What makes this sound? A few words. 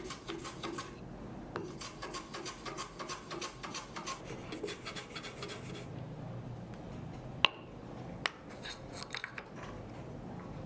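hand plane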